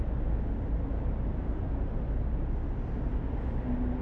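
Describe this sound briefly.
City street ambience: steady traffic noise from cars passing on the road, with a constant low rumble.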